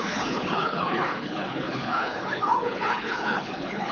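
A crowd of people talking at once: many overlapping conversations in a busy room.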